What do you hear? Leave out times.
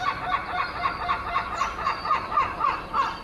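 Gulls calling.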